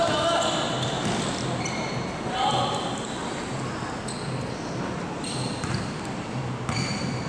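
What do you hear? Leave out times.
Basketball game on a gym court: the ball bouncing as it is dribbled and sneakers squeaking in short, high chirps on the floor, with the sound echoing around the hall.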